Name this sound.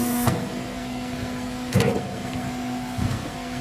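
clinching machine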